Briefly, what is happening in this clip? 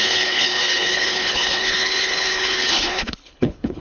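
Cordless drill with a cleaning attachment running steadily against a rusty iron valve handwheel.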